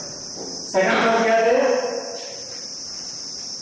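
A steady high-pitched hiss or drone runs unbroken throughout. A man's voice speaks briefly about a second in, for about a second.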